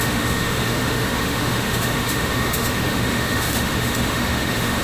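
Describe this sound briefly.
Steady mechanical drone with a low hum, over which a large knife scrapes and trims raw pig's trotters in short, scattered strokes.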